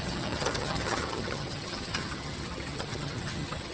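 Icy rain falling steadily, an even hiss with scattered sharp ticks of drops striking surfaces; a bird coos faintly through it.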